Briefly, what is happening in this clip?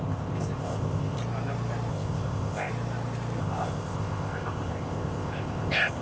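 Light aircraft's piston engine and propeller running at a steady drone, heard from inside the cabin.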